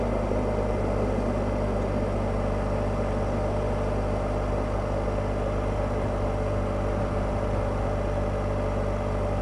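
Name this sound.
motorcycle engine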